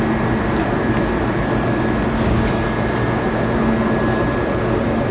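Steady hum and whir of a stopped train's onboard equipment, its air-conditioning and auxiliary machinery, with a faint constant high tone, echoing in an underground platform.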